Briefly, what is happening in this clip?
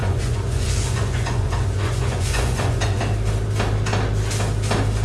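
Spatula scraping and clinking against a frying pan as onions are stirred and fried, with a light sizzle under it. Irregular strokes throughout, over a steady low hum.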